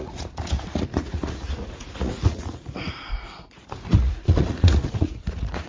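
Hands rummaging through a cardboard box of packed parts: cardboard and plastic wrapping rustling, with repeated knocks and bumps, and a brief squeak about two and a half seconds in.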